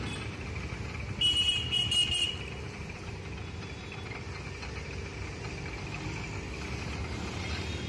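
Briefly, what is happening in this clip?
Belt-driven sugarcane juice crusher running steadily while crushing cane, a continuous low mechanical rumble.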